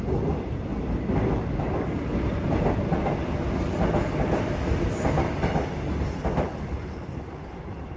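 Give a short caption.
Korail Line 1 electric multiple-unit train accelerating past.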